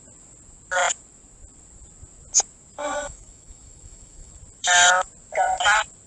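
Spirit box app on a phone sweeping through radio stations: short, chopped fragments of voices about a second or two apart, with a sharp click in between, over low hiss and a steady high-pitched tone.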